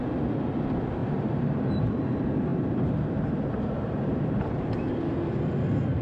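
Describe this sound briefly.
John Deere loader tractor running and driving over a pile of cracked corn to pack it: a loud, steady engine rumble with machine rattle.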